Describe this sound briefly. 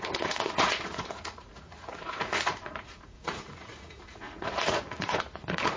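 Plastic bag of cheese crinkling and rustling in irregular bursts as it is handled and opened, with quieter gaps in between.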